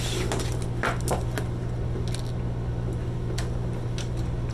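Tarot cards being gathered up off a cloth-covered table: a soft shuffle of card stock, then two light taps about a second in and a few faint ticks, over a low steady hum.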